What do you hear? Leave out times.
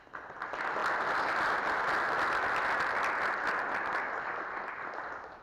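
Audience applauding.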